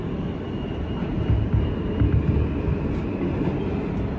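Kawasaki R160B subway train with Alstom propulsion running on the track: a steady rumble with clacking from the wheels, and a few heavier knocks in the middle.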